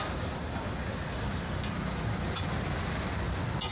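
Steady low rumble of street traffic, with a few sharp metallic taps of a steel spatula on a flat iron griddle (tawa): one just after the start, one in the middle and one near the end.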